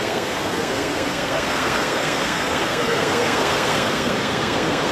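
Small waves washing steadily onto a rocky shore, a continuous even rush of surf.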